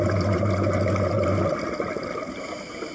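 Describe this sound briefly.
Scuba diver breathing through a regulator underwater: the low bubbling rumble of an exhalation.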